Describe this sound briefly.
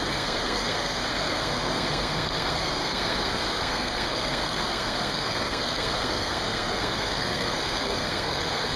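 Heavy tropical rain pouring steadily onto a flooded road, a dense even hiss throughout.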